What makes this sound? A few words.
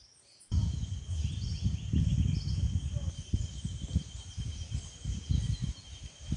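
wind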